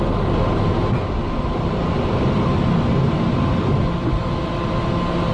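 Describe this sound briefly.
Inside a private jet's cockpit during takeoff and climb-out: the steady hum of the jet engines and airflow, with several steady tones.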